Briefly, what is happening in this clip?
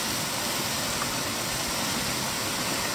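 Bread and egg frying in oil in a small pan over a spirit stove: a steady sizzle with faint scattered pops.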